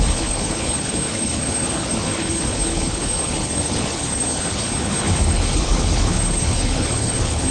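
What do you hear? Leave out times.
Jet aircraft engine running steadily, a constant hiss with a thin high whine over it, and now and then a low rumble of wind on the microphone.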